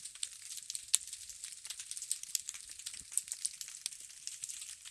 Kalk Bay Harbour, South Africa - Snapping Shrimps
Snapping Shrimps recorded using a Brodan Hydrophone to a Zoom H2n